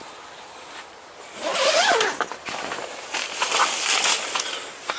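Tent door zipper being pulled open in two runs, with nylon tent fabric rustling.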